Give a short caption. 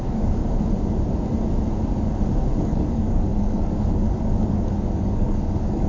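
Steady low rumble of a car's road and engine noise, heard from inside the cabin while driving.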